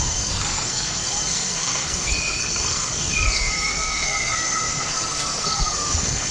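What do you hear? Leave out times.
Wild birds chirping and calling outdoors: short whistled notes and brief glides.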